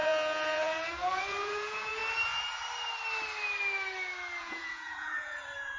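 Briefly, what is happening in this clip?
Electric router cutting a profile along the edge of a wooden window frame, its motor whining steadily and dipping in pitch as it bites into the wood.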